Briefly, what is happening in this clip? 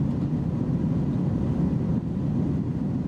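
Steady cabin noise of an Airbus A321-211 in flight, heard inside the passenger cabin: the low drone of its CFM56 engines and the rush of air over the fuselage, with a faint steady hum on top.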